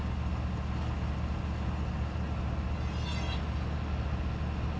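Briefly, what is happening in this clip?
A heavy truck engine idling steadily, with short rattling bursts of an air impact wrench working the lug nuts of a trailer wheel to remove a flat tire.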